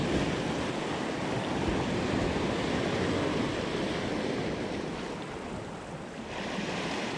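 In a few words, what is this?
ocean waves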